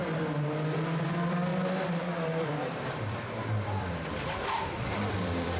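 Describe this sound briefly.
Rally car engine revving hard on a street stage.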